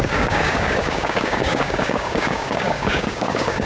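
Footfalls of several fell runners running past on a dry dirt hill path: many short, irregular, overlapping steps.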